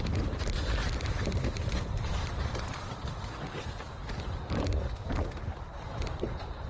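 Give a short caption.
Mountain bike ridden fast over a rough dirt trail: wind buffeting the microphone.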